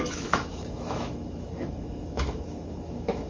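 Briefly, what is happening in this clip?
A spoon stirring a rice, chicken and tomato-sauce stuffing in a ceramic bowl, with irregular clinks and scrapes against the bowl.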